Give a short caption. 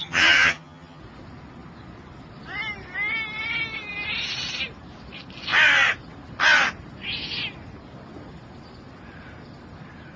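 Hooded crow cawing.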